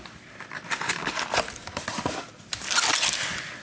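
Packaging of a box of trading card packs being handled and pulled open: irregular crackling and crinkling with sharp clicks, loudest about three seconds in.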